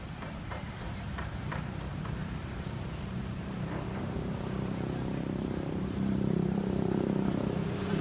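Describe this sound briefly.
City street traffic: vehicle engines running as they pass.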